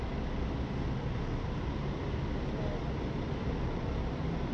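Steady din of a bus terminal's platform area, with a low rumble from idling buses.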